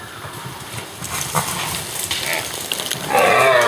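Red deer stag roaring during the rut: a long, loud, wavering call that begins about three seconds in.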